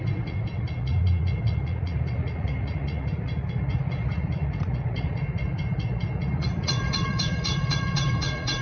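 Railroad grade-crossing bells ringing quickly and evenly as a train approaches; a second, louder bell joins about seven seconds in. The low rumble of the oncoming train runs underneath.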